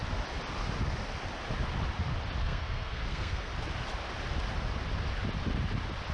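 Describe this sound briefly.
Small North Sea waves washing up and foaming over a sandy beach, with strong wind buffeting the microphone in a continuous low rumble.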